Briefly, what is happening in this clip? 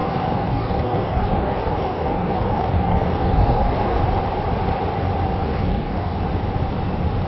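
Steady rumble of vehicles on a city street, with a steady high hum running through it.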